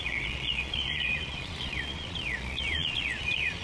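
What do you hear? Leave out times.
Dawn chorus of many songbirds singing at once: a dense, unbroken overlap of quick falling notes, over a low steady rumble.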